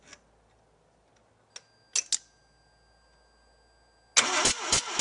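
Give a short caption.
Mazda 13B rotary engine of a 1985 RX-7 cranked over on the starter with a spark plug out for a spark check.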